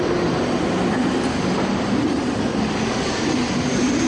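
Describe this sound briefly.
N700-series Shinkansen pulling out of the station and gathering speed past the platform: a steady rumble of wheels and cars going by, with a faint electric motor whine over it.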